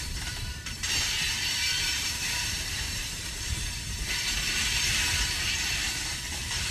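Loaded rock hopper cars of a freight train rolling past. The steel wheels on the rails give a low rumble and a loud high hiss, which dips briefly twice as the gaps between cars go by.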